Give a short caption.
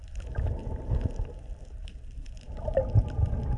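Muffled underwater water noise from a submerged action camera.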